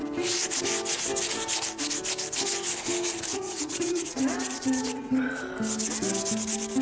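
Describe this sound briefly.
Hand sanding of a small carved stone oloid with folded 120-grit sandpaper: rapid back-and-forth scratching strokes that break off briefly a few times. This grit is removing the deeper scratches left by 80 grit.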